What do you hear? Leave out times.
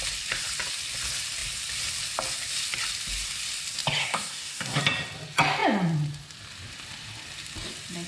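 Food sizzling in hot oil in a frying pan while a utensil stirs and scrapes against the pan in quick irregular strokes.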